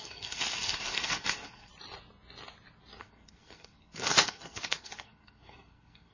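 Kettle-cooked potato chips being crunched and chewed, with a brief, louder crackle of the foil chip bag being handled just before four and a half seconds in.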